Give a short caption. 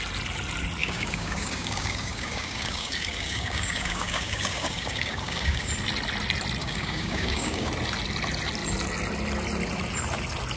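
Water trickling and splashing steadily into a garden pond.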